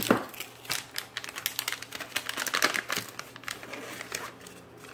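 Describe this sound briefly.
Metallised anti-static bag crinkling and rustling as a solid state drive is slid out of it, with scattered sharp clicks and taps.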